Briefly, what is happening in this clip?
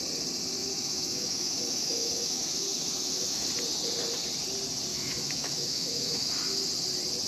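Steady, high-pitched buzzing chorus of insects.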